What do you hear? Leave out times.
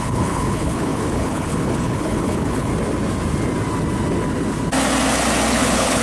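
Iseki TA-C55 crawler tractor's diesel engine running steadily while it tills a flooded rice paddy with its rear rotary tiller.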